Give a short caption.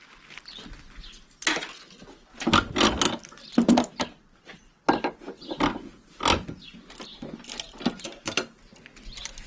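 Pliers gripping and tearing copper windings out of an electric motor's steel stator: irregular metallic clicks, clanks and wire scraping.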